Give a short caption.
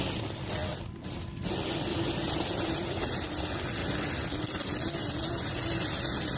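Dry leaves crunching and rustling under a Traxxas TRX-4 RC rock crawler's tyres as it drives through the leaf litter.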